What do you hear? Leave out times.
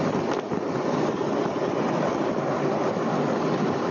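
Lionel Polar Express toy train running on its track, heard from a camera riding aboard: a steady loud rumble of the motor and wheels.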